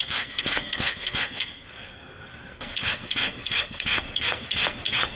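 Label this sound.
pressure tester pump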